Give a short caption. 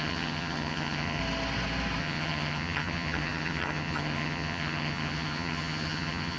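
Heavy excavator diesel engine running steadily.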